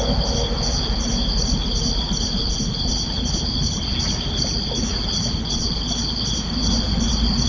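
Insects chirping, cricket-like: a steady high trill with a pulsed chirp repeating about three times a second, over a low background rumble.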